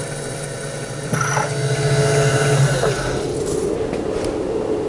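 Mini mill spindle driving a large drill bit into an aluminium block, the cut chattering with a fast flutter. A little over a second in the cut ends and the spindle runs on freely with a steady whine that drops in pitch about three seconds in, then settles to a quieter hum.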